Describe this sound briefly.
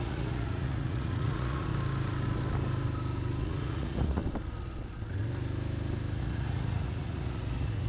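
Quad bike engine running under way on a dirt trail, its revs rising and falling.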